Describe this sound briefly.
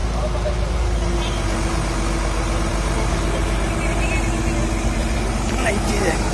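Diesel engine of a truck-mounted crane running steadily, a constant low hum, with brief voices of workers now and then.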